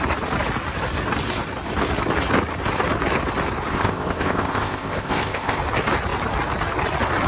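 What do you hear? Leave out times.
Wind buffeting a microphone held out of a moving passenger train's window, over the steady rumble and clatter of the coach's wheels on the rails.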